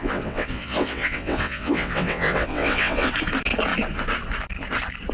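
Close-up eating by hand: fingers squishing and mixing rice and curry on a plate, with wet chewing and lip-smacking heard as a run of small clicks. Two sharper clicks stand out, about one and a half seconds in and near the end.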